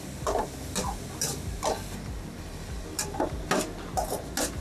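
Metal spatula knocking and scraping against a stainless-steel kadai while onions and mushrooms are stirred and roasted in it. Sharp, irregular taps, about two a second, with a few bunched close together past the middle.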